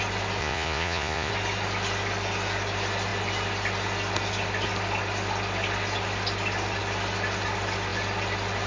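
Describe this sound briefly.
Aquarium pump running with a steady low hum, over a faint fizzing trickle of water with small scattered ticks.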